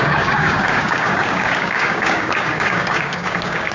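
An audience clapping, starting all at once and slowly tapering off.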